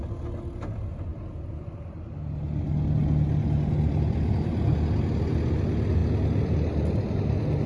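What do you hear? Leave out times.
Diesel engine running steadily.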